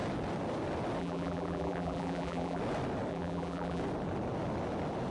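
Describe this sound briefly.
Strong wind blowing steadily across the microphone of an outdoor nest camera, a constant rushing noise.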